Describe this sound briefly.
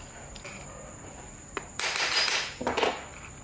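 Small metal drill parts being handled and fitted together.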